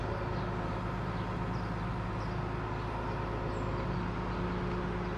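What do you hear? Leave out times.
Tofaş sedan's engine idling steadily, an even hum that holds the same pitch throughout.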